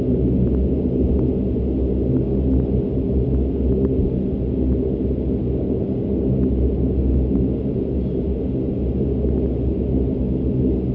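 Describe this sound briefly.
Bombardier Dash 8 Q400's Pratt & Whitney PW150A turboprop engines and propellers running at taxi power, heard from inside the cabin beside the propeller: a loud, steady drone made of several evenly spaced hum tones over a low rumble.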